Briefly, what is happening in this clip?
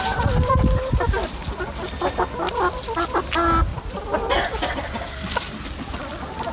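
Chickens calling.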